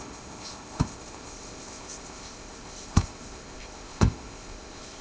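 Three computer mouse clicks: one about a second in, then two louder ones near the end, about a second apart, over faint room hiss.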